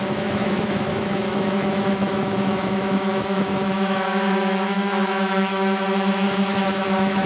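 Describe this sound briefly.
Multirotor drone's motors and propellers humming steadily at a constant pitch, heard from the camera on board.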